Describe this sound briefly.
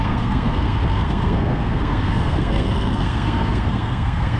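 Steady rush of wind buffeting a racing bicycle's GoPro microphone at race speed, heavy and low, with a thin steady whine underneath.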